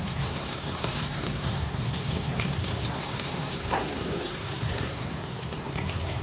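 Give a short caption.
Beaten egg omelette batter frying in hot refined oil in a frying pan: a steady sizzle with fine crackles.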